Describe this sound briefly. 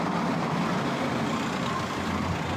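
Street traffic.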